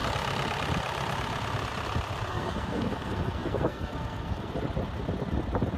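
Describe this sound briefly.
Vintage tractor engine running steadily at low speed as it drives over a bumpy gravel drive, with sharp clanks and knocks from the loaded front lift and pallet.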